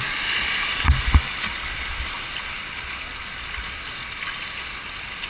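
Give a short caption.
Whitewater kayak being paddled down a river rapid: a steady rush of moving water with frequent knocks and splashes from the paddle strokes and water slapping the plastic hull.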